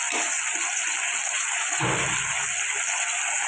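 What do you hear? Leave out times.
Spice paste for a curry frying and sizzling in a kadai while it is cooked down.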